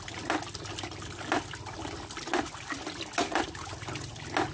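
Water trickling steadily through a miniature PVC-pipe waterfall landscape, with a sharp click from its moving parts about once a second, doubled once past the middle, over a faint low hum.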